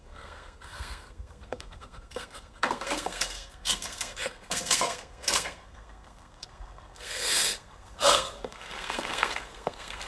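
A woman's heavy, irregular breaths and gasps, a string of ragged bursts that grow louder about three seconds in and carry on to near the end.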